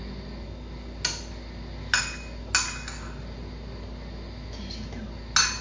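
A spoon clinking against a small ceramic bowl as fake blood is scooped out: five short ringing clinks, three spaced through the middle and a louder quick pair near the end.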